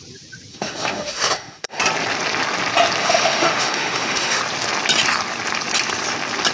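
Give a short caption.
Curry bubbling and sizzling in an iron kadai while a metal spatula stirs it.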